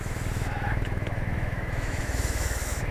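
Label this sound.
motorcycle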